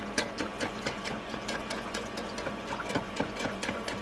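Loukoumades dough balls deep-frying in a small pot of hot oil, a faint, irregular crackle and sizzle of spitting oil as they are basted.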